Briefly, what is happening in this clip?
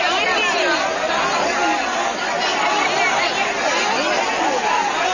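A large crowd: many voices talking and calling out at once, overlapping into a steady din.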